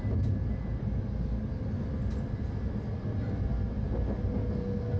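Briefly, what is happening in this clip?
Electric commuter train running along the line: a steady low rumble of wheels on track, with the whine of the traction motors gliding slowly in pitch.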